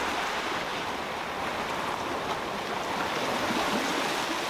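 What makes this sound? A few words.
ocean waves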